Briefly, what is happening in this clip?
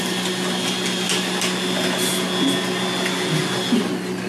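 Roomba robot vacuum running: a steady motor hum with a high whine, and a few sharp clicks.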